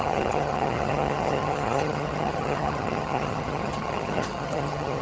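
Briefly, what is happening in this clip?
Keihan electric train running at speed, heard from inside the passenger car: a steady rumble of wheels and running gear with a faint steady high hum.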